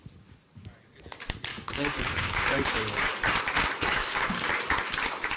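An audience applauding, starting about a second in and running loud and dense, then dying away at the very end.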